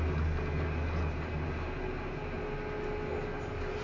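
Alstom Citadis Luas tram running along the track, heard from inside near the driver's cab: a steady hum from the running gear with wheel-on-rail noise. A deep low drone fades out about a second in.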